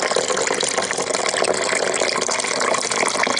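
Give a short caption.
Coffee pouring in a thin, steady stream into a porcelain cup, a continuous splashing trickle that does not change.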